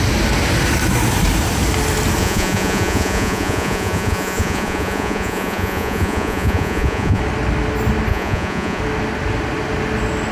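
Renfe Tren Hotel sleeper train rolling slowly along the platform and coming to a stand, its running noise easing off. A steady hum from the train's equipment holds underneath.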